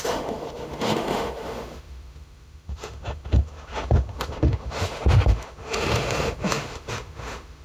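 Handling noise: rustling and scraping against fabric upholstery, with a cluster of sharp knocks and taps in the middle, the loudest about five seconds in, then more rustling.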